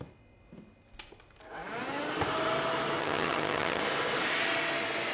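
Handheld hair dryer switched on about a second in, its motor whine rising as it spins up, then blowing steadily. Before it, a sharp click at the start and a few light taps.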